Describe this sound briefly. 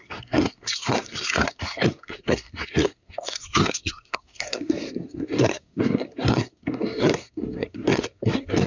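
Shaved ice being crunched and chewed close to the microphone.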